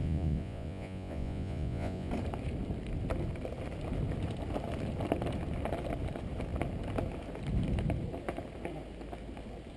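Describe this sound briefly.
Mountain bike tyres rolling over a leaf-strewn dirt forest trail, with leaves and grit crackling under the wheels and frequent small clicks and rattles of the bike.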